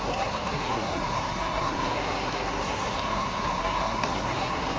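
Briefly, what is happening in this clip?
Fire apparatus engine and pump running steadily, a dense unbroken noise with a constant high whine.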